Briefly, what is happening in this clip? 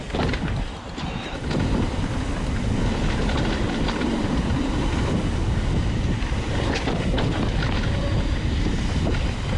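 Mountain bike rolling over a dirt trail: tyre noise and frequent knocks and rattles from the bike over bumps, with wind rumbling on the microphone.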